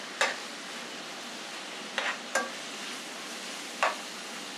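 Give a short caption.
Metal spoon stirring mixed vegetables in a frying pan, with a steady sizzle of frying underneath and several short scrapes and knocks of the spoon against the pan.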